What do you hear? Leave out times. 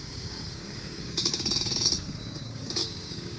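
Off-road three-wheeler and dirt-bike engines running across a hillside.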